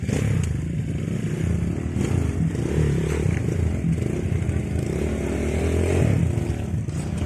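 Dirt bike engines running and revving in the river, their pitch rising and falling, with a rise in revs about six seconds in.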